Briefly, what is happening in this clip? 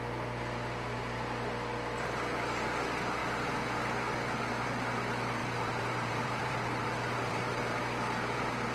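Engine lathe running under power while a single-point threading tool cuts a screw thread, several passes each deeper.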